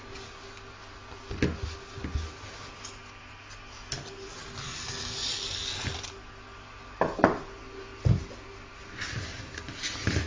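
Washaway stabilizer rustling as it is unrolled and cut from the roll with scissors, a hissy rasping stretch in the middle, with a few light knocks as the plastic embroidery hoop is handled on the cutting mat.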